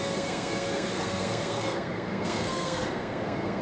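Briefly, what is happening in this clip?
Car assembly plant machinery: a steady mechanical noise with electric motor hums and high whines, changing abruptly several times.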